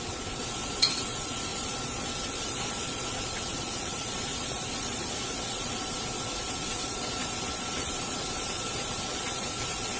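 Steady low kitchen hiss with a faint whine, and one sharp clink of a metal spoon about a second in as sauce is spooned into the pan, followed by a lighter tap.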